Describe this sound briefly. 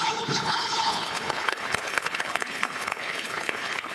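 Crowd applauding.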